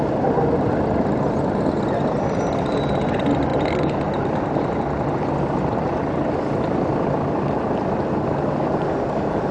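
Steady city-square background noise: a city bus driving past, with a constant hum of traffic and faint distant voices.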